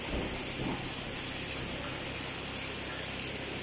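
A steady high hiss, with faint voices briefly near the start.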